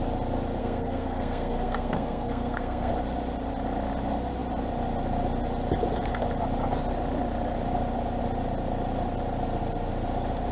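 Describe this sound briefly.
A boat's engine running steadily, a constant hum.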